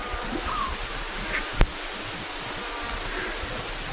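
Evening bush ambience: a steady hiss of insects with a few faint short calls, and one sharp click a little over one and a half seconds in.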